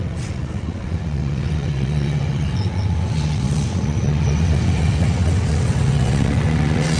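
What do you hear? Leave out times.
Sounder commuter train's bilevel passenger coaches rolling past at close range: a steady low rumble that grows louder.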